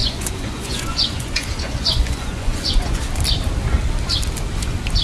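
A bird chirping over and over, a short falling note about every three-quarters of a second. Between the chirps come small sharp crackles of boiled duck egg shells being cracked and peeled by hand.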